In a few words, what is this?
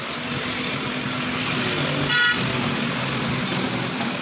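traffic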